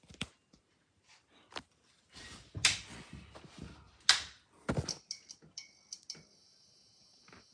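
Knocks and switch clicks, the loudest about two and a half and four seconds in, then a fluorescent tube fixture coming on with a steady high-pitched ballast whine from about five and a half seconds in.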